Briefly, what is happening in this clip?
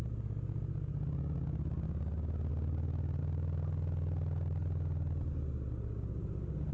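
Yamaha MT-07's parallel-twin engine running at low revs as the bike creeps through slow traffic, the engine note rising and falling a little with the throttle.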